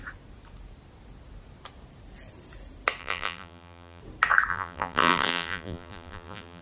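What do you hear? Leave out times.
Small plastic novelty cases clicking and snapping open as they are handled, with several short rustling pours of glitter and sequins into a glass dish.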